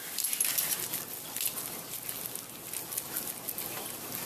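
Gloved fingers pulling apart the muscles of a dissected cat's leg, giving a quick cluster of faint sticky clicks and crackles from about half a second to under two seconds in, then only faint handling noise.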